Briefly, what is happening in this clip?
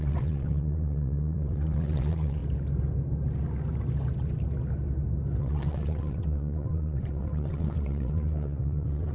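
Steady low drone of a boat engine on the river, with a faint high tone slowly falling in pitch.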